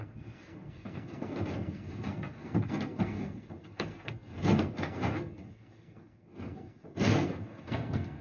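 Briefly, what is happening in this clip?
Bus-line cable in plastic conduit being pulled through the side of a boat's helm console under the dash: irregular scraping and rustling with several knocks against wood and the aluminium hull.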